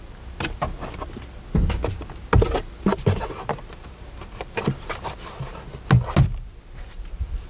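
Knocks and clicks of the hard plastic glovebox of a Mk1 Ford Focus being handled and swung fully down, a run of separate knocks with the sharpest a pair about five and a half seconds in.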